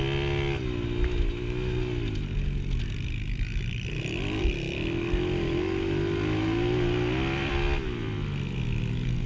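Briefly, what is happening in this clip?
Mini motocross bike engine heard from on board, revving up and shutting off over and over, its pitch climbing and falling several times as the rider accelerates down the straights and backs off for the turns.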